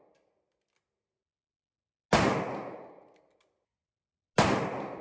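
Two shots about two and a quarter seconds apart from a muzzle-braked 6.5 Creedmoor bolt-action precision rifle, each a sharp report that rings out for about a second. The tail of a shot fired just before fades out at the very start.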